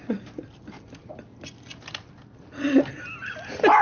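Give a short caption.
A dog barking.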